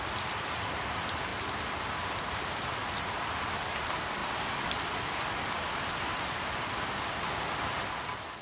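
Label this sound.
rain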